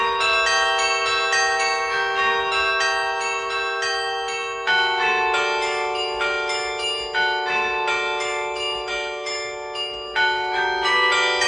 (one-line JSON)
{"title": "Pl. du Général Leclerc, Avesnes-sur-Helpe, France - Carillon - Avesnes-sur-Helpe", "date": "2020-06-24 15:00:00", "description": "Avesnes-sur-Helpe - Département du Nord\nCarillon - église d'Avesnes\nMaître carillonneur : Monsieur Nimal", "latitude": "50.12", "longitude": "3.93", "altitude": "178", "timezone": "Europe/Paris"}